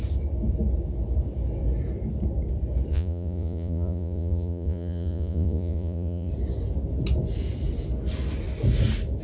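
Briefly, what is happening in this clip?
Steady low rumble of an ES2G electric multiple-unit train running, heard from on board, with a couple of short sharp clicks.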